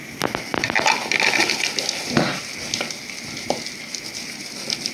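Dubia roaches being poured from a plastic tub into a plastic cup on a scale: a quick cluster of sharp plastic clicks and taps in the first second, then faint pattering and scattered ticks as the roaches slide and tumble in.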